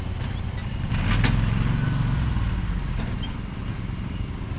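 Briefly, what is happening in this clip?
A John Deere Gator utility vehicle's engine running as it drives away across a field, slowly fading.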